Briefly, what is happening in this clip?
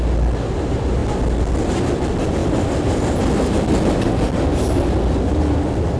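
Freight train of auto rack cars rolling across a steel trestle bridge.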